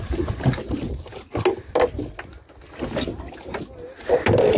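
Hollow knocks and clatter in an aluminium fishing boat as tackle is handled on the floor and the hull is struck, with a sharp knock about one and a half seconds in and another burst of knocking past four seconds.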